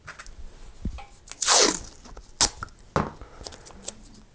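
Blue painter's tape being ripped off the roll: a short tearing rip about one and a half seconds in, then a sharp snap as the piece is torn off, with a second crack and light crinkling of the tape after it.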